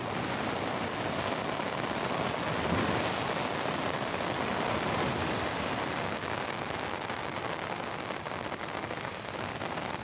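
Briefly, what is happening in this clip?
Sea waves breaking and washing up a sandy beach in a continuous rush that swells and ebbs.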